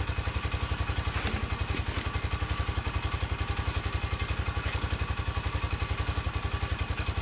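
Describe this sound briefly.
Polaris Ranger 500 UTV's single-cylinder engine idling with a steady, fast low throb.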